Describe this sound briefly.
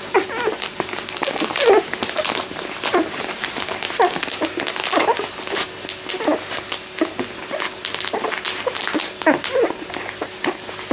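Two-week-old miniature labradoodle puppies suckling at their mother: rapid, irregular wet sucking and smacking clicks, with brief small squeaks and grunts among them.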